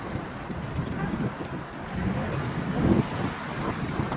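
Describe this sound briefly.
Road traffic passing, with wind buffeting the microphone as a low rumble.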